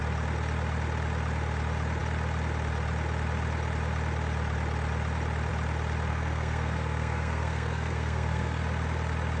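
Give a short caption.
Simulated truck engine idling: a steady low hum that does not change.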